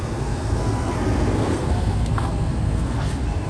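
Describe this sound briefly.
Car running, heard from inside the cabin: a steady low rumble.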